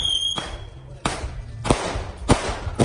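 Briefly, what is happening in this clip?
Consumer firework cake (a 36-shot repeater) firing.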